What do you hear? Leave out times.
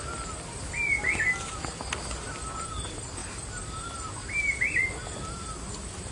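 A bird singing.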